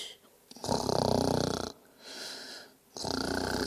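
A woman making pretend snores: two loud, rattling snores about two seconds apart, with a softer breath out between them.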